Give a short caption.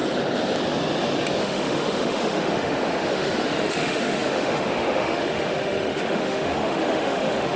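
River water rushing steadily over rocky riffles and a small weir, with a few faint clicks now and then.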